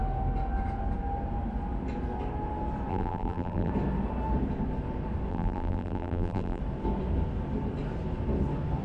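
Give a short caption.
Tram running on its rails.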